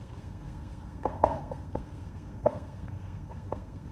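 Whiteboard marker writing on a whiteboard: a few short squeaks and taps of the tip against the board, over low room noise.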